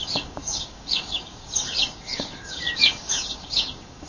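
Small birds chirping in a dense, continuous run of short high chirps, several a second, with a couple of brief lower whistled notes near the middle.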